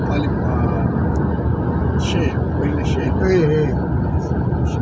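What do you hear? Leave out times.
Steady low rumble of road and engine noise heard from inside a moving vehicle, with faint voices now and then.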